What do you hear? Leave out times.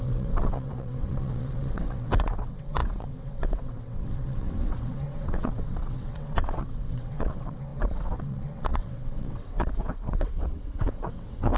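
Jet ski engine running steadily at speed.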